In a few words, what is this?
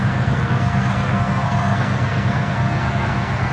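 siren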